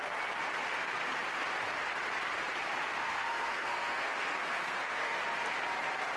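A large audience applauding steadily, a dense, even clatter of many hands clapping.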